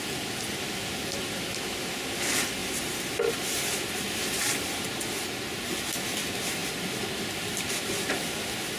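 Metal hive tool prying and scraping at the wooden frames of an open beehive, giving a scattered series of clicks and knocks over a steady hiss. The loudest knock is about three seconds in.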